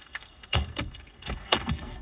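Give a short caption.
Phone handling noise: rustling against clothing.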